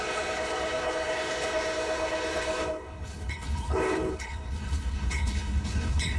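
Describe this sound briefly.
Diesel freight locomotive sounding its multi-note air horn in four blasts as it approaches: long, short, long, short.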